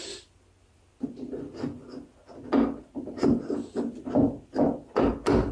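Exterior door handle on a BMW E46 door being worked by hand: a series of sharp clacks of the handle and latch linkage, roughly two a second and loudest near the end, as the newly fitted door lock actuator is operated. A brief soft rustle comes first.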